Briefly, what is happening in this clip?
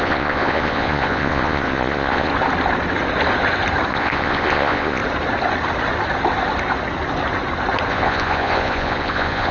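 Outdoor wind and water noise.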